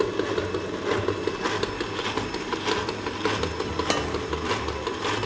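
Stand mixer running, its beater working thick choux paste in a stainless-steel bowl as the eggs are worked in: a steady motor hum with regular knocks a little under twice a second.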